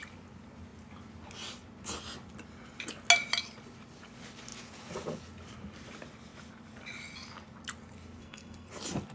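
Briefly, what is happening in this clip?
A metal spoon clinks and scrapes now and then against a ceramic bowl, with quiet chewing in between.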